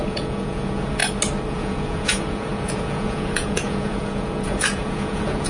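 Short, sharp wet mouth clicks of lips and tongue licking curry off fingers, about six scattered over a few seconds, over a steady low room hum.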